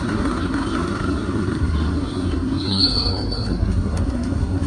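Steady low rumble of road traffic, with one short high whistle that rises and falls about three seconds in.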